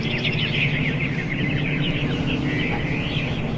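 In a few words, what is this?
birdsong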